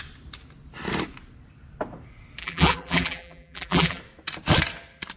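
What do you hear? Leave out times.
Cordless power tool run in about five short bursts, tightening the 10 mm nuts that hold the ignition coils on the engine's valve cover.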